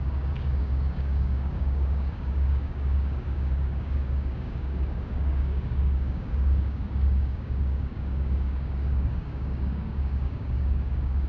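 Outdoor city ambience with steady road traffic noise, under a low rumble that pulses about twice a second.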